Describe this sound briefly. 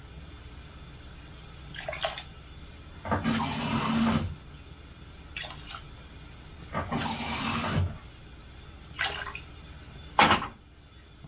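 Kitchen cooking sounds.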